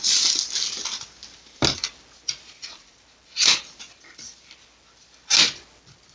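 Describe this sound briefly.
Paper-card packaging of an Apple Watch Series 4 box being torn open and handled.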